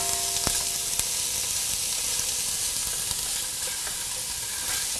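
Chopped onion, garlic and chili frying with cumin seeds in hot olive oil in a pan: a steady sizzle with small crackles. A short ring sounds near the start.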